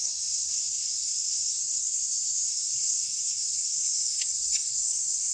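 A steady, high-pitched drone of insects that runs on unbroken, with two short sharp clicks in quick succession about four and a half seconds in.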